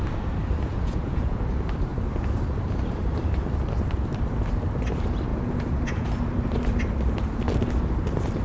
Calle Francisco Tomás y Valiente, Madrid, España - Francisco Tomás y Valiente Street
The Street has two roads. In the center there are trees and stone benches. I sit down on one bench and switch on the microphone. People moves around me. It can be heard steps and conversations. Men and women voices. One bicycle pass. There are two girls speaking English. Someone coughs. One man is dragging a trolley in the way to the station. Another bicycle: this time the wheels sound can be heard. Someone dragging other trolley. Steps of rubber boots.
Recorded with a Zoom H4n